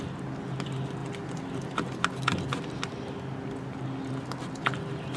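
Knife working along a largemouth bass's backbone on a wooden board, giving a handful of sharp, irregular clicks, most of them in the middle and one near the end. A faint steady hum runs underneath.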